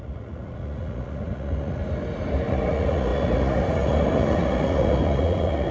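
Articulated tram passing on street track: the rumble of its wheels on the rails grows from the start, is loudest through the middle, and eases slightly near the end, with a short whine about two and a half seconds in.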